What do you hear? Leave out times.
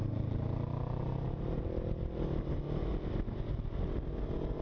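Motorcycle engine heard from the rider's seat while riding, running loud and steady. Its pitch climbs and falls back several times as it accelerates and shifts gear.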